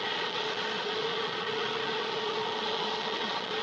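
Airbus A350-900's Rolls-Royce Trent XWB turbofan engines running steadily as the airliner rolls along the runway: an even jet hiss with a low steady whine held underneath.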